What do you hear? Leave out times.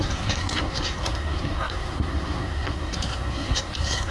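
A cat licking and chewing ice from a shallow tray of water: faint, irregular crunches and clicks.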